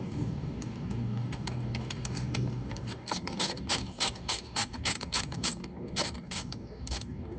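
Small hand ratchet clicking as it threads a motorcycle handlebar end-weight bolt. Faint at first, then from about three seconds in, a quick run of sharp clicks, several a second.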